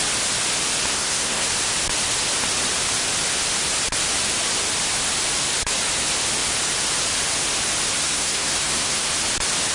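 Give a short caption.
Loud, steady static hiss like white noise.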